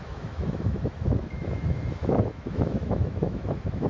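Wind buffeting the microphone in irregular gusts over the steady wash of ocean surf breaking on rocks.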